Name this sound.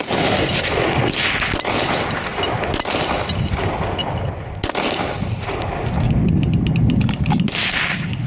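revolver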